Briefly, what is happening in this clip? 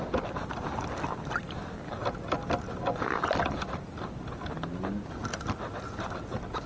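Fly line being stripped in by hand off a fly rod: a quiet run of short rasps, scrapes and clicks at an uneven pace.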